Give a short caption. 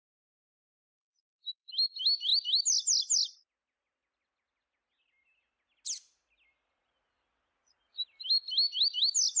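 Double-collared seedeater (coleiro) singing.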